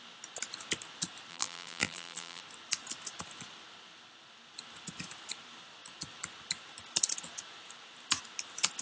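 Typing on a computer keyboard: a run of irregular key clicks, with a pause of about a second partway through.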